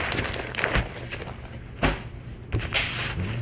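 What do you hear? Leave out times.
Handling noise close to a phone's microphone: irregular rustling broken by several sharp knocks, as something is moved right up against the phone.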